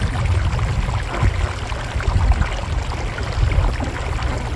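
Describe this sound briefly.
Koi pond water trickling steadily, with a low rumble underneath.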